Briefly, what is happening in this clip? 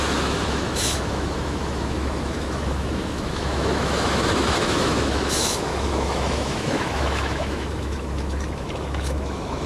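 Ocean surf breaking on a beach.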